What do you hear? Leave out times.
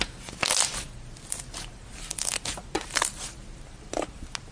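Pink butter slime being squished and stretched by hand, giving a run of sticky crackling pops and tearing sounds.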